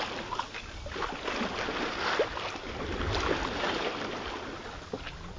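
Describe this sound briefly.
Water rushing and splashing along the hull of a Pacific Seacraft Dana 24 sailing under sail alone, with no engine running.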